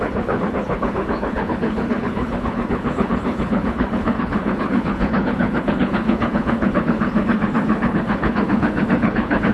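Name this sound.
steam locomotive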